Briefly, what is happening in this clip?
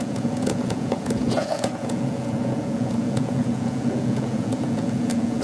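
A steady low mechanical hum, with scattered small crackles and ticks from the charred, smouldering grapes as their embers die out.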